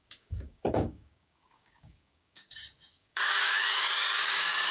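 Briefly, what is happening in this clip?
Light scraping and clicking of hand work.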